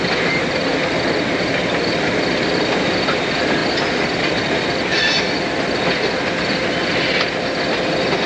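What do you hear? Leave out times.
Passenger train rolling past: steady rumble of wheels on rail with a thin, high, steady squeal over it and a few sharp clacks from the wheels at rail joints.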